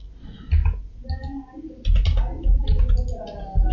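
A few faint, scattered clicks of a computer mouse and keyboard.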